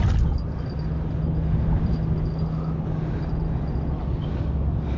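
Steady wind rumble on an action camera's microphone, with a low steady hum underneath.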